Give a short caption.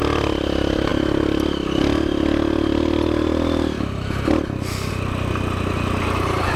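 Honda CRF230F's air-cooled single-cylinder four-stroke engine running under way, its pitch rising and falling with the throttle. It drops off briefly several times as the throttle is rolled off or a gear is changed.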